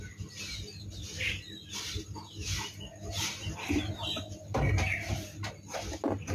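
Cardboard box flaps being handled and folded open, with scattered rustles, a loud thump about four seconds in and a smaller knock about a second and a half later.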